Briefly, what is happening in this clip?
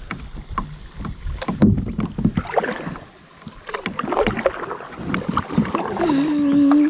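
Kayak paddle strokes dipping and splashing in the river, a repeated stroke-by-stroke swish of water.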